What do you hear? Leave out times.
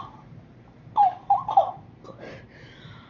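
A child's wordless vocal outburst.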